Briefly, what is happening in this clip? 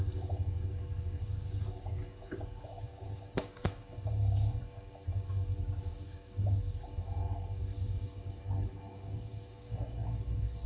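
Gusty wind rumble on the microphone over a steady, rapidly pulsing insect chorus.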